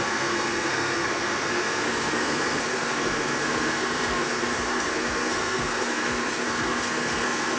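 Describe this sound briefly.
Electric stand mixer running steadily with a motor whine, its wire whisk beating thin chocolate cake batter in a stainless steel bowl.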